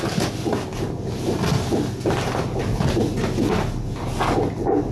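Small cardboard boxes being handled and set down one by one in a stack on a kitchen counter: a string of irregular short taps and knocks with some rustling of packaging.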